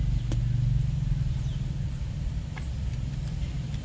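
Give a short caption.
A few faint, light clicks of small carburettor parts being handled as the tiny metering spring is seated, over a steady low hum.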